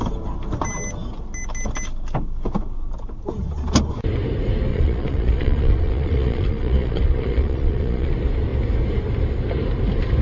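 Car driving on a snow-covered road, with its engine and tyres making a steady low rumble heard from inside the cabin. In the first few seconds there are a few knocks and several short high beeps.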